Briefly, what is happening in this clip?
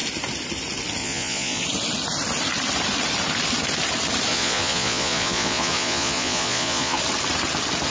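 Water splashing with a steady, rain-like pattering as a crowded school of fish churns the pond surface while feeding.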